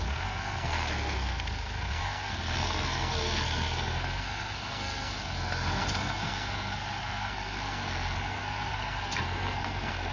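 Komatsu D20A small crawler bulldozer's diesel engine running steadily as it pushes broken stone, with a couple of short sharp clinks about six and nine seconds in.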